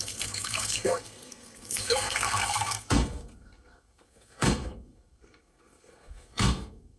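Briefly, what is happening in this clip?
Water splashing and dripping from a wet skein of handspun dog-hair yarn.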